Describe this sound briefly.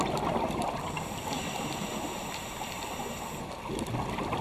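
Scuba diver breathing through a regulator underwater.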